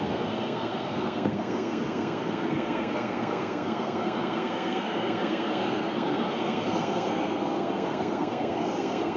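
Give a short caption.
Jet engines of an Air India Express twin-engine airliner running as it taxis, a steady rumble and hiss with no sudden changes.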